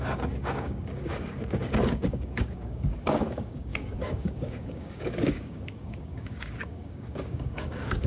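A helmet in a cloth bag being handled inside a cardboard box: fabric rustling and cardboard scraping, broken by a handful of short, sharper scrapes and knocks.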